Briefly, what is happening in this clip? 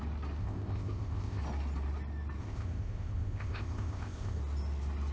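Mini bulldozer's diesel engine running steadily with a strong low hum, with scattered clinks and clatter over it.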